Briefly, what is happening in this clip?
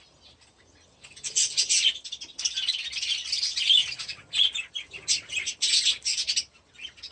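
A flock of small aviary birds chirping and calling busily, many rapid high-pitched notes overlapping.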